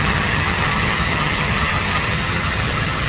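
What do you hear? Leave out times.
Steady outdoor background of a low hum of distant traffic under an even hiss.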